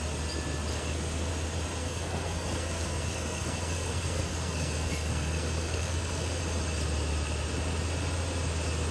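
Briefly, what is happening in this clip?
CAT D6R XL crawler bulldozer's diesel engine running steadily under load as the blade pushes soil.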